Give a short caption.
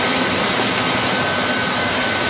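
Handheld hot-air roofing welder's blower running steadily: a constant airy hiss with a faint steady whine.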